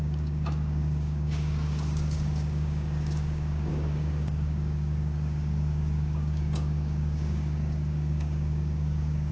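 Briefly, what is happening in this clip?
Steady low machine hum, with a few faint metallic clicks as new brake pads are fitted against the disc in the caliper carrier.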